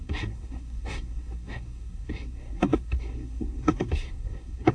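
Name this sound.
computer mouse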